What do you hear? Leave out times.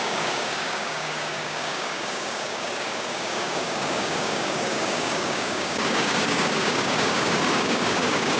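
Steady rush of ocean surf washing over a rocky shore.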